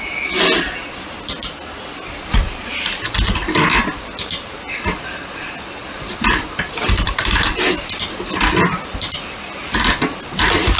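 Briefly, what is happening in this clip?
Computer keyboard typing: irregular keystrokes and clicks, coming in clusters.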